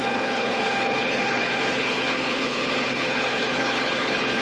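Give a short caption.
John Deere compact tractor's diesel engine running steadily as the tractor drives, heard from the operator's seat.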